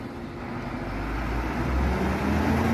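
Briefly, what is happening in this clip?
MAN TGM 18.290 recycling truck's diesel engine idling steadily.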